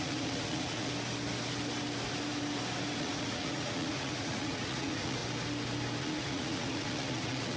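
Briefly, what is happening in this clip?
Steady mechanical hum with an even hiss, holding a constant low tone without change throughout.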